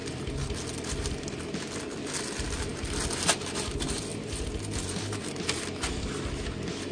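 Clear plastic bags holding Mini 4WD kit parts crinkling and rustling as they are handled and opened, with a sharp click about three and a half seconds in.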